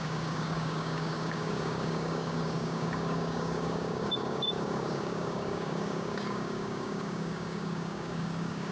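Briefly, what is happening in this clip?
Steady low hum of a distant engine running.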